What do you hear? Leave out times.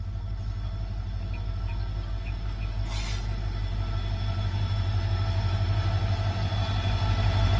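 Diesel locomotive arriving at a station: its engine's steady low drone grows louder as it approaches and passes close by.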